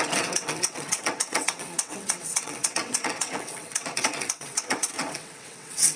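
Steel spatula scraping and clinking rapidly against an iron kadhai while stirring and roasting a dry, crumbly sweet mixture. The clatter dies down about five seconds in.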